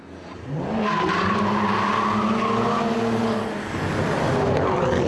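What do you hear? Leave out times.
BMW E92 3 Series engines: one car accelerating hard, its revs climbing in pulls.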